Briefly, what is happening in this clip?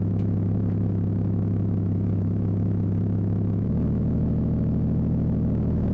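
Porsche 981 Boxster's 2.7-litre flat-six with a Fabspeed Maxflo aftermarket exhaust starting up.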